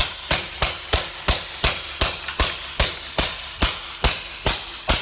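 SilencerCo Maxim 9 integrally suppressed 9mm pistol firing a fast, even string of suppressed shots, about fourteen at roughly two and a half a second. The string stops just before the end as the last magazine runs dry.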